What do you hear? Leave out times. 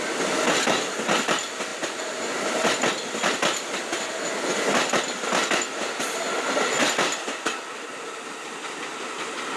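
New York City subway train passing close by.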